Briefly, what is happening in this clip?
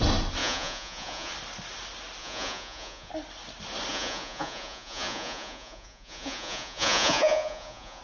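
A baby shifting about and sitting down on a hard tile floor: soft scuffs.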